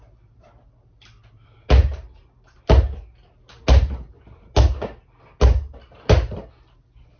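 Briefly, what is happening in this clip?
Mini basketball dribbled on a hardwood floor.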